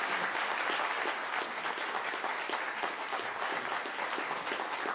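Audience applauding: many hands clapping steadily at a loud level, in a sustained round of applause.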